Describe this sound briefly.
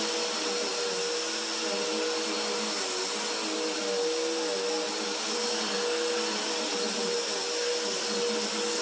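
Bissell PowerForce bagless upright vacuum cleaner running steadily with a constant motor whine over a rushing hiss. Its head is pushed over a low-pile rug, sucking up fine powdery dirt.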